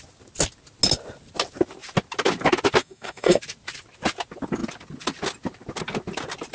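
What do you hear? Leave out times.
Irregular clicks, knocks and rustling as insulated refrigerant pipe, wiring and plastic panels are handled inside the open indoor unit of a Samsung floor-standing air conditioner during installation.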